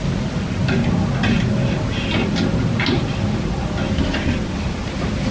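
Clothes hangers clicking and rattling lightly as garments are lifted off hooks: a scatter of small, irregular ticks over a low steady hum.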